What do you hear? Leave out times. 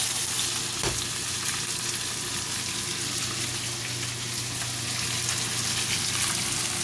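Chicken pieces sizzling as they fry in oil in a nonstick pan, with a wooden spatula stirring them. A few single knocks early on.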